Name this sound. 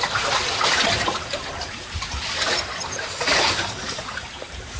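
water lapping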